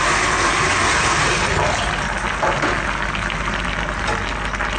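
A rush of liquid noise that eases off after about two seconds, with two light clicks near the middle.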